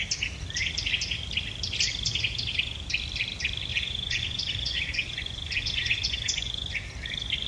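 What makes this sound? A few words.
birds and insects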